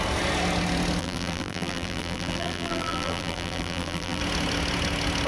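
2017 Dodge Grand Caravan's 3.6-litre V6 idling steadily.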